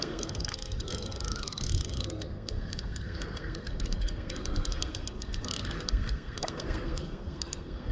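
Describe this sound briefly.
Spinning reel being cranked to retrieve line, its gears ticking in quick runs of clicks that pause and start again.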